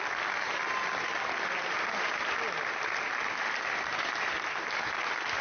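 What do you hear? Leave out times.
Large audience applauding steadily, dense clapping throughout.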